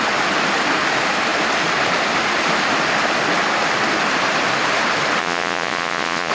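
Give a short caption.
Shallow river water running steadily over a riffle, an even rushing noise that does not change.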